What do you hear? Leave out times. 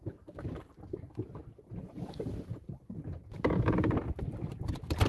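Rustling and scattered knocks from a freshly caught cod being unhooked and handled on the floor of a small inflatable boat, with wind on the microphone.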